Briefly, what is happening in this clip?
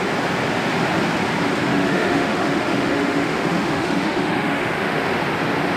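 Industrial continuous microwave conveyor dryer running. Its rows of cooling fans give a loud, steady rush of air noise, with a faint even hum underneath.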